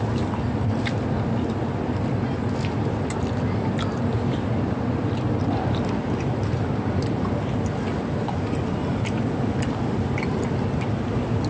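Cats chewing pieces of a cassava snack, heard as small irregular crunches and clicks over a steady background hiss.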